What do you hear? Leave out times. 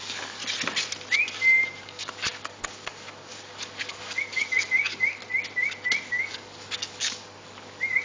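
23-day-old puppies stirring and crawling on wooden boards: many small claw taps and scratches.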